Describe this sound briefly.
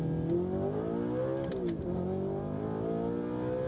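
Straight-piped APR Audi R8 heard from inside the cabin, accelerating.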